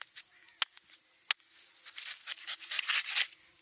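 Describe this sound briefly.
A large knife chopping and scraping into palmyra palm fruits: sharp single cuts scattered throughout, and three bursts of rapid scraping, slicing noise where the blade works through the fibrous husk and flesh.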